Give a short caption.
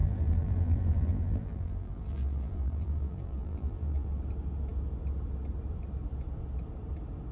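Steady low road and engine rumble heard from inside a vehicle's cab at highway speed.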